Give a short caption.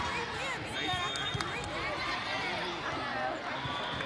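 Busy indoor volleyball hall: many overlapping voices of players and spectators, with volleyballs bouncing and thudding on the hard court floor and frequent short high squeaks of sneakers, plus a few sharper thuds of balls being hit.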